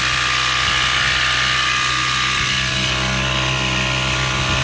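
Small Mariner outboard motor running at a steady speed, its engine note holding an even pitch.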